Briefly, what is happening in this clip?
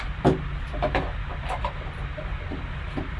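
Gloved hands handling a cardboard trading-card pack, giving a few short rustles and taps.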